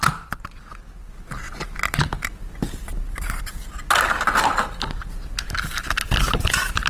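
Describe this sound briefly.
Plastic toys being handled: sharp clicks and knocks of plastic pieces against a metal muffin tin and a plastic plate.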